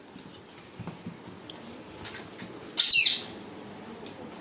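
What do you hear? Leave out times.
Rapid, steady high-pitched chirping of a cricket.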